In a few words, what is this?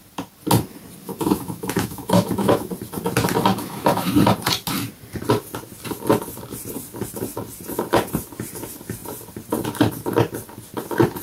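screwdriver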